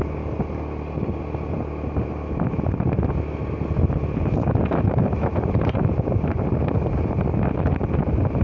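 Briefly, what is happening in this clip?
Motorcycle running at road speed, its engine mixed with heavy wind rush on the microphone.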